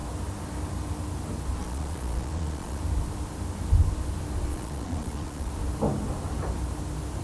Room night ambience quiet
My room recorded in the night.
Sennheiser MKH 8060, Zoom F4.
Mono
room, ambience